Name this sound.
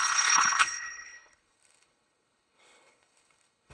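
alarm clock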